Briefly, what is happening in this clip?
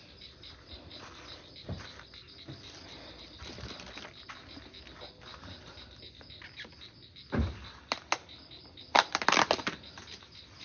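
Insects chirring steadily at dusk.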